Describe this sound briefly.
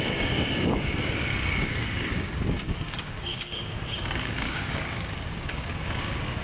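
Motorcycle engine running while riding through city traffic, with road and wind noise on the microphone.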